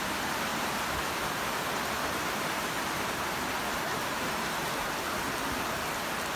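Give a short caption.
Heavy rain falling steadily, a dense, even hiss that keeps up without a break.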